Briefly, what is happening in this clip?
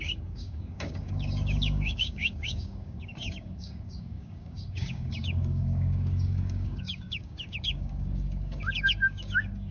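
Newly hatched ducklings peeping.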